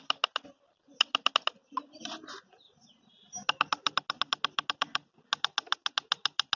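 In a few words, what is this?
bamboo tapping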